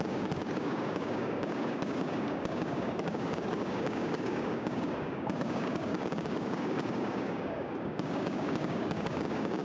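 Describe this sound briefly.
Professional aerial fireworks display: firework shells bursting in a dense, loud barrage of bangs in quick succession, with no letup.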